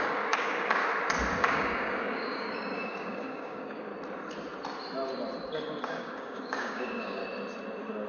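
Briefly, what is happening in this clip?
Table tennis rallies: the ball clicking off the paddles and the table in quick, irregular exchanges, each hit with a short high ping. Several stretches of louder, noisy sound with voices come and go between them.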